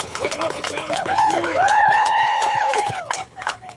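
Spectators shouting and cheering, with long drawn-out calls in the middle, over scattered sharp clicks; the voices fade near the end.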